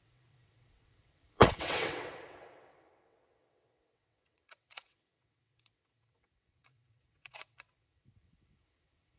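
A single rifle shot from a sporterized Lee Enfield No. 1 Mk III in .303 British, its report trailing off in an echo for about a second. Two brief clusters of sharp clicks follow a few seconds later.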